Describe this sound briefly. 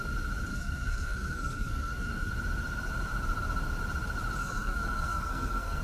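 Steady, unbroken high-pitched insect-like trill over a low rumble.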